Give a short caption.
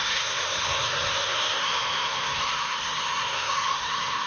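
Electric outboard drive of a radio-controlled racing hydroplane whining at speed across the water.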